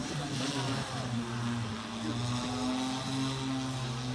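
Opener BlackFly eVTOL's electric propellers running in a loud, steady hum, with its pitch shifting in the first second as the aircraft lifts off and climbs.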